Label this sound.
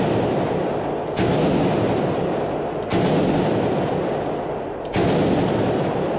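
rifle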